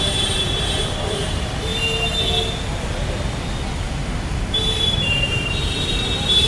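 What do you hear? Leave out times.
Busy street noise.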